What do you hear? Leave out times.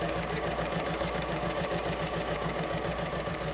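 Electric sewing machine running at speed, stitching with a rapid, even rhythm over a low motor hum.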